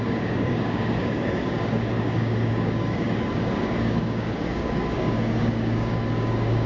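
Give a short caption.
Yokohama Municipal Subway Blue Line 3000S-type train running into an underground station and braking to a stop, a steady rumble with a whine that falls in pitch as it slows.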